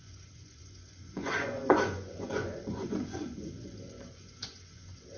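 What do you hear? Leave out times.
A spatula scraping and scooping thick fried brinjal from a pan.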